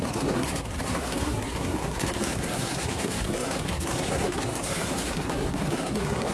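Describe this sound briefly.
Steady loud rush of wind and wheel-on-rail noise at the open doorway of a fast-running non-AC double-decker express train, with wind buffeting the microphone.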